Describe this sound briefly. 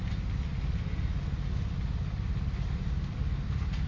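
Large diesel engine of a heavy-haulage abnormal-load rig running steadily at low revs as the multi-axle trailer creeps forward, with a few faint clicks and clatter.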